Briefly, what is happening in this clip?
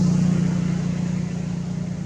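A motor vehicle passing by.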